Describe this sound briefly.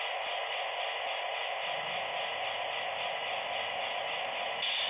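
Lenz V36 model diesel locomotive running slowly on its track.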